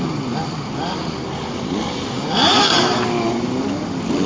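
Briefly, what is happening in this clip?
A pack of sport motorcycles riding together, engines revving up and down in turn.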